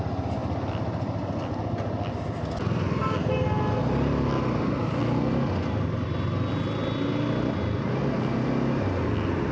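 Sport motorcycle engine pulling away and accelerating, its pitch rising and dropping several times as the throttle opens and it shifts up. The recording is from the rider's own bike, with wind noise and road traffic around it.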